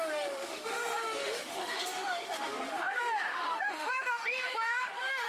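Many voices, mostly children's, chattering and calling out over one another in a group.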